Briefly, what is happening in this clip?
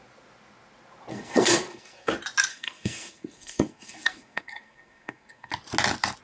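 A sealed trading card box being opened: its plastic wrapper cut and torn off, with clicks and light knocks from the cardboard box being handled.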